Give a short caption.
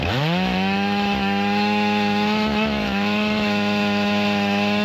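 A Bobcat skid-steer loader's engine runs steadily while its grapple carries sawmill slabs.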